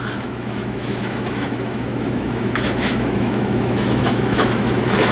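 Crumpled packing paper rustling and crinkling in a cardboard box as hands dig through it and lift out a faux rock, growing busier toward the end.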